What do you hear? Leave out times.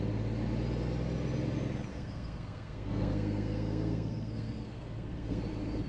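Kenworth W900 semi-truck's diesel engine running under way, heard from the truck, with a steady low engine note.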